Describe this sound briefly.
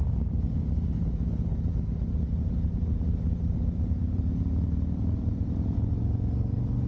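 Harley-Davidson Road Glide ST's V-twin engine running on the move, with heavy wind and road rumble on the low-mounted camera.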